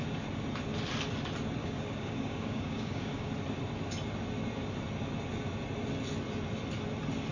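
Steady rumble of a semi-truck heard from inside its cab.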